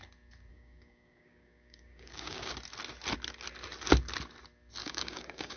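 Clear plastic bag crinkling as the sealed action figure inside it is handled, in scattered crackles starting about two seconds in, with one sharper knock about four seconds in.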